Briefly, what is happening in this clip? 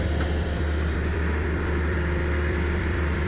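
Hydraulic static pile driver running: a steady, unchanging low engine drone with a hum, its pump pressing in a precast concrete pile with no hammer blows.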